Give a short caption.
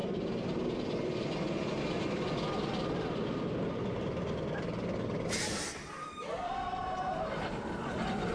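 Boomerang shuttle roller coaster heard from on board: a loud, steady rush of wind and train noise as it runs the course.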